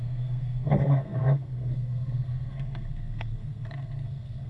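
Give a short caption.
A car driving along a slushy road, its engine and tyre noise making a steady low drone inside the cabin.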